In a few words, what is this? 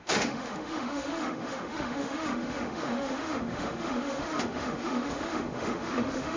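engine starter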